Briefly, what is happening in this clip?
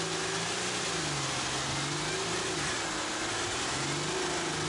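Volkswagen Touareg's engine revving in deep mud ruts, the revs rising and falling again and again rather than holding steady. This fits the stability control braking the spinning wheels: its brake pads are smoking.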